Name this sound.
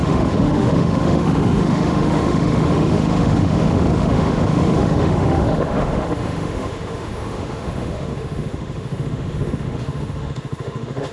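motorcycle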